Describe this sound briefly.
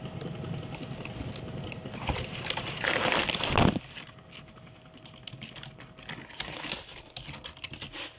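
Handling noise of a phone held in the hand: fingers rubbing and rustling over the microphone.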